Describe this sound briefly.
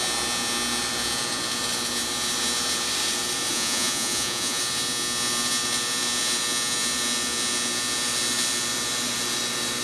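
Welding arc on cast aluminum making a steady electric buzz.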